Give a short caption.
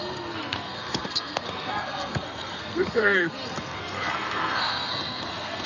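Basketball game sounds in a large reverberant hall: a basketball bouncing on the hardwood court, with a constant background of voices from players and spectators.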